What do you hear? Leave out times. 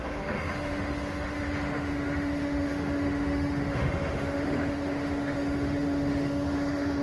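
Liebherr 746 crawler dozer working, its engine running steadily with a constant humming tone over a dense mechanical noise.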